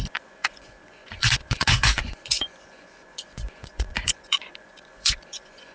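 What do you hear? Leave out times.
Small metal parts and tools from an airsoft rifle's lower receiver (pins, trigger, hammer, Allen keys) clicking and knocking as they are handled and set down on a desk mat.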